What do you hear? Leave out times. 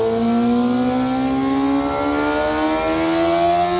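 2020 Yamaha R6's inline-four engine with an M4 slip-on exhaust, held under load on a dyno, revving up through a long pull.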